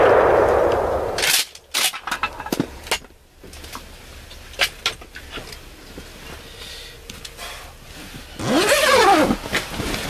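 Echo of a gunshot rolling through the woods and dying away over about two seconds, then a run of sharp clicks and knocks. About eight seconds in comes a call that rises and falls, followed by a noisy rustling stretch.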